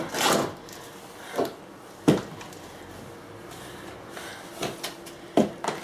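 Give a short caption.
Padded winter clothing rustling and shoes and hands scraping and knocking on wooden deck boards as a person gets up off the floor, in irregular bursts.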